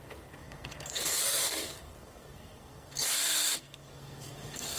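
Cordless drill running in three bursts into a pine board. The first winds up and back down, the second runs briefly at full speed, and the third starts near the end and keeps running.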